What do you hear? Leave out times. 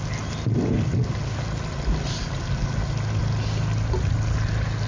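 Raw chicken pieces sizzling and frying in hot oil and masala in a pot while being stirred with a spoon.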